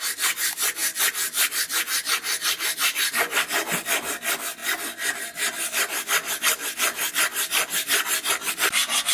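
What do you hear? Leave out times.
Wooden straight-razor handle scale being shaped by hand with a file and abrasive, in rapid back-and-forth rasping strokes.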